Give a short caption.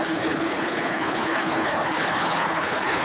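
Airliner jet engines running at steady power, an even rushing noise with a low steady hum running through it.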